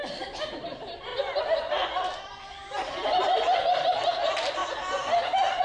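Laughter: choppy, high-pitched laughing led by one strong voice over a few others, louder from about three seconds in.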